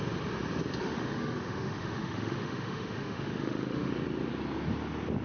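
Motorcycle engine running with road and wind noise while riding through city traffic and turning a corner, a steady rumble.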